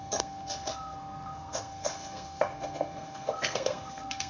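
Kitchen knife slicing long beans on a wooden cutting board: scattered light taps of the blade on the board, with a quick run of taps a little after halfway.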